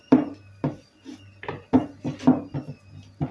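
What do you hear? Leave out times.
Dough being kneaded by hand in a glass bowl.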